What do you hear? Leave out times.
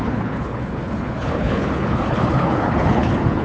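Street traffic noise: a motor vehicle's engine running close by.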